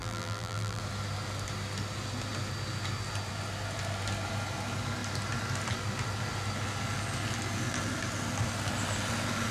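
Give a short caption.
Small electric motor of a TT-scale model class 850 railcar running smoothly and quietly.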